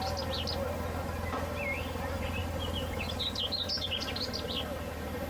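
Countryside ambience of birds chirping over a steady buzz of insects, with a quick flurry of chirps about three and a half seconds in.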